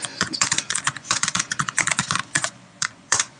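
Typing on a computer keyboard: a quick, irregular run of keystrokes entering a terminal command, a brief pause, then a couple more keystrokes near the end.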